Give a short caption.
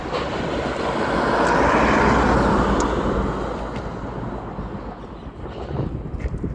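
Street traffic: vehicles passing.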